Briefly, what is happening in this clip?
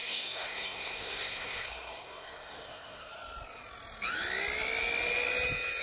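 Handheld circular saw cutting through wooden fence boards to trim them flush with the gate's 2x4 frame, in several loud passes with quieter runs between them. The motor's pitch rises and falls in arcs with each pass as the blade bites into the wood and frees up.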